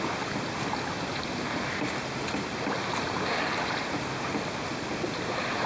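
River water lapping and trickling around a kayak: a steady wash of water noise with faint clicks and small splashes now and then.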